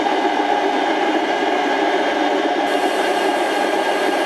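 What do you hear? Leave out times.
Small metal lathe running under power while a turning tool cuts a steel Morse-taper blank: a steady whine from the motor and gear drive over the hiss of the cut.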